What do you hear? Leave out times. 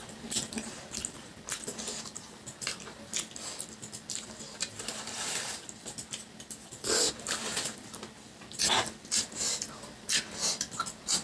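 Close-miked sounds of a person eating rice and curry by hand: faint chewing and mouth smacks, with scattered sharp clicks from fingers on the plate, a few of them louder.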